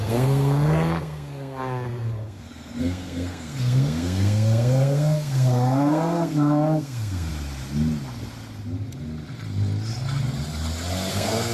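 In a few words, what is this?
car engine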